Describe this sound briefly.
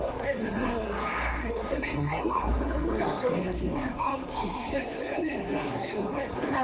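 Indistinct chatter of many children and adults talking over one another, echoing in a large room.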